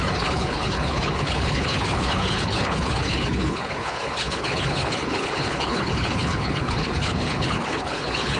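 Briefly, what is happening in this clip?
Hokuriku Juki Kogyo diesel locomotive running steadily on a narrow-gauge cane railway, with the rolling rattle of the train over the track and occasional knocks.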